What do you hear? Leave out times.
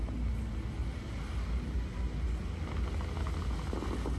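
Water jets of the Bellagio fountains shooting up and crashing back into the lake, a loud steady rushing rumble.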